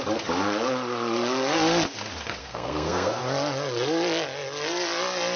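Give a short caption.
Rock bouncer buggy engines revving hard as the buggies climb a rocky hill, the pitch swinging up and down over and over.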